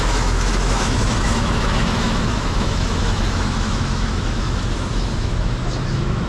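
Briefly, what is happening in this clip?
City street traffic: cars and other vehicles passing, with a steady low engine and tyre rumble.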